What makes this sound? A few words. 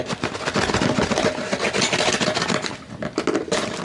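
packaging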